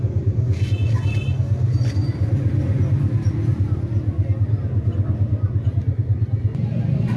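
A steady low rumble with a rapid, even throb, like a small engine idling. A few faint higher tones come about half a second in.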